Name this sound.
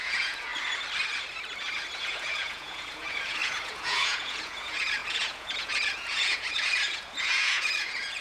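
parrot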